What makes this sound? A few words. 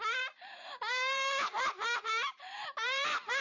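laughter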